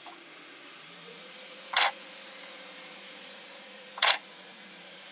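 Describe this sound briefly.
Metal pliers clicking against fine wire as it is bent into a screw lock: about six short, sharp clicks at irregular intervals, with a few fainter ticks between them. A faint steady hum sits underneath.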